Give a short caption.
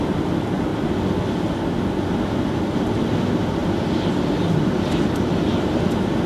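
Steady road and engine noise of a moving car heard from inside the cabin, a low even rumble that holds at the same level throughout.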